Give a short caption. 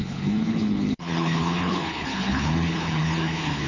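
Modified Daihatsu Taruna 4x4 engines revving up and down under load while crawling through mud, the pitch rising and falling repeatedly.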